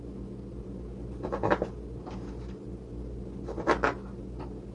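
Kitchen knife sawing through slices of white sandwich bread on a cutting board: two short runs of scratchy strokes, about a second and a half and four seconds in, over a steady low hum.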